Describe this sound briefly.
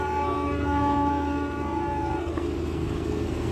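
Darjeeling Himalayan Railway toy-train locomotive whistle: a long blast, three short toots.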